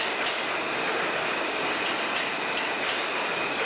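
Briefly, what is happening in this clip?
New York City subway train passing on the near track: a steady rush of wheel and rail noise, with the wheels squealing in high steady tones that shift in pitch several times and rail joints clicking.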